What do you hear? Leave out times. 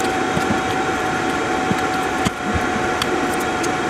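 Small electric motor running with a steady hum.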